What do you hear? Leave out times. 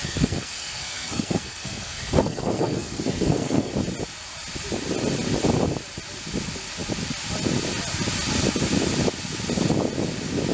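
Steam traction engine working a plough, a steady hiss with irregular low rumbling surges.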